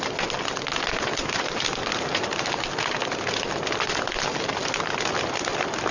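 Wood logs burning in a fireplace, crackling: frequent sharp irregular pops and snaps over a soft steady hiss of flame.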